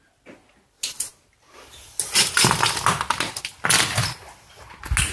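Footsteps crunching over debris, in irregular crackling bursts, with a sharp knock near the end.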